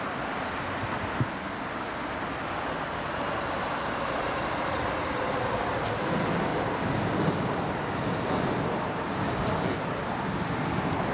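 Street traffic noise: a steady wash of passing cars, growing a little louder partway through, with one sharp click about a second in.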